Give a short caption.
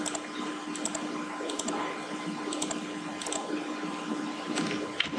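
Steady background hum and hiss.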